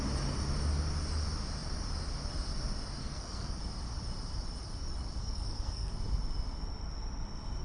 Rivierenbuurt-Zuid, The Hague, The Netherlands - trams
recording tram sounds